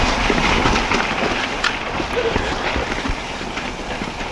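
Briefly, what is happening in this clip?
Mountain bike descending a rocky dirt trail: wind rushing over the microphone and tyres rolling over dirt and stones, with rattles and knocks from the bike over rough ground.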